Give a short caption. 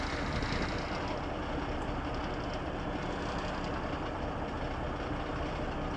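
1964 Kenworth self-loading log truck's engine running steadily, a constant low drone with a few faint clicks and knocks over it.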